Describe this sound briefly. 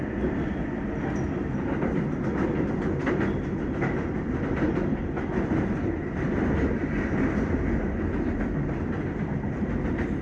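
Inside an R188 subway car running at speed: a steady loud rumble of wheels on rail, with rapid irregular clicks from the track and a faint thin steady high tone.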